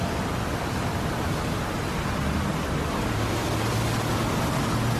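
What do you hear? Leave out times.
Ryko SoftGloss Maxx rollover car wash running its brush pass: cloth brushes spinning against the car with water spray, making a steady rushing noise.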